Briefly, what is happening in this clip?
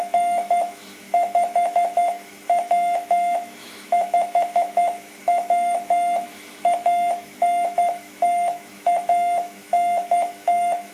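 Morse code from an amateur radio transceiver in CW mode: a single steady mid-pitched tone keyed on and off into dots and dashes, sending continuously.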